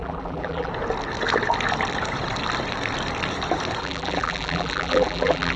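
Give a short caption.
Water poured through a funnel into a moulded coolant hose, trickling out of its branch and splattering onto soil and gravel.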